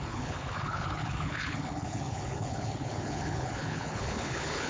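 Road traffic going by: a steady engine rumble from passing vehicles, with one sharp click about one and a half seconds in.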